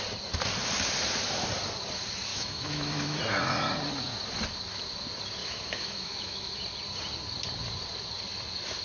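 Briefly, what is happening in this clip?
Night insects, crickets or katydids, chirring steadily at a high pitch.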